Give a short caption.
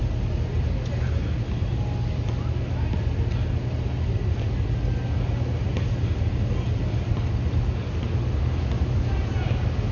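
Steady low rumble of city traffic, unchanging throughout.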